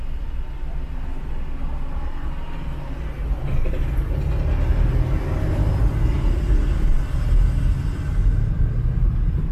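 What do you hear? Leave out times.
Car driving through city traffic: a steady low rumble of engine and tyres on the road.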